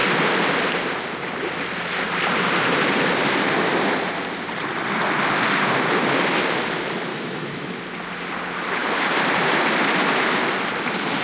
Ocean-waves-binaural-02
Ocean waves
OKM II binaural capsules
ZoomH5
Senheiser MKE600